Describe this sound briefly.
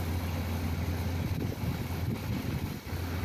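A steady low hum.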